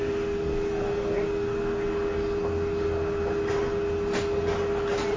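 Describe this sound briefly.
A steady tone of two pitches held together.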